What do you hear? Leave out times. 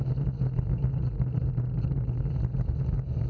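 Steady low rumble of wind and road vibration on a bicycle-mounted action camera while riding slowly.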